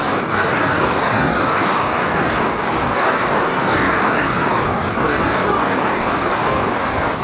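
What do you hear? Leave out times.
Hurricane-force wind roaring without a break, rising and falling in uneven gusts.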